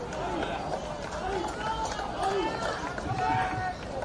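Australian rules footballers shouting and calling to one another on the field, several voices overlapping, the loudest calls in the second half. A steady low rumble of wind on the microphone lies under them.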